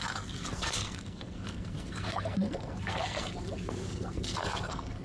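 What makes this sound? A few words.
metal detector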